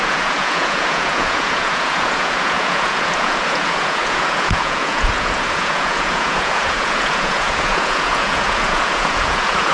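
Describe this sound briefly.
Steady, even outdoor hiss of wind and water ambience.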